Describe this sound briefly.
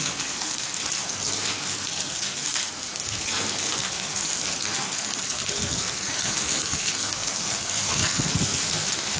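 Heavy rain mixed with hail pelting paving: a steady hiss with many small hits throughout.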